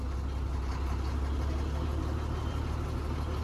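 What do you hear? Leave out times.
Diesel engine of a TNSTC government bus running under way, a steady low rumble.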